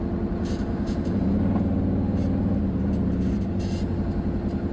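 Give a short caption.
Side-by-side UTV engine running at a steady drone while driving a rough dirt trail.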